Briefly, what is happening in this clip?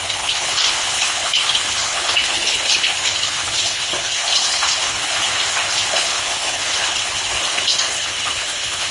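Chicken frying in hot oil: a faint, steady sizzle with frequent small, irregular pops and crackles.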